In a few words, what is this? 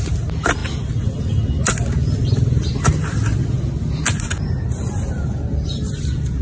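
hoe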